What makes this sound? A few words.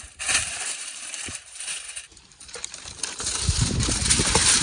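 foil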